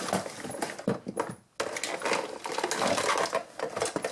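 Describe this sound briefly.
Cardboard toy box and its plastic packaging rustling and clicking as a Zurg action figure is worked free by hand: a quick run of small clicks and scrapes.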